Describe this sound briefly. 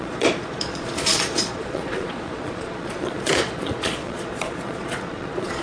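A cardboard box being opened by hand: scattered scrapes, rustles and light taps of cardboard as the box is turned and its top flap pulled open.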